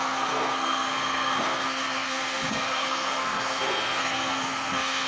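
Handheld electric heat gun running steadily, its fan blowing hot air over wet epoxy resin, a steady rush of air with a low hum under it. The sound cuts out for an instant near the end.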